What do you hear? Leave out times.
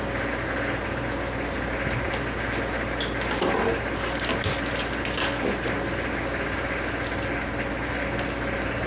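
Hand overwrapping of plastic DVD cases on a DeltaWrap 200 machine: short plastic clicks and knocks as cases are handled and set down and the sealing arm is worked, over a steady machine and room hum.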